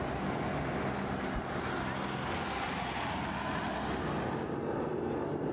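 Aircraft engines running loud and steady as the planes fly over the airfield, with one sudden loud bang from a pyrotechnic charge near the end.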